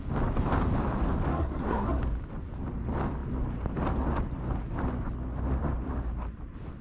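Strong wind gusting against a tent, the flysheet fabric flapping and shaking with a heavy rumble of wind on the microphone. The gusts swell about half a second in, ease, and build again.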